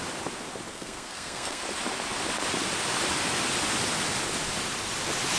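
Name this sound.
ocean waves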